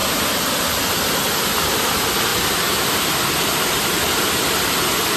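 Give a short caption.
Water pouring steadily down a stepped stone cascade waterfall, a continuous even rush with no breaks.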